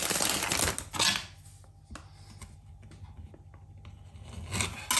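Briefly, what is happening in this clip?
Plastic sweet packet crinkling and rustling in bursts as it is rummaged through.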